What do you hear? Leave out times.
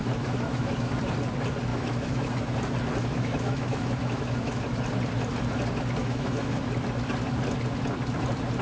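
An engine running steadily at an even speed, a constant low hum with no change in pitch.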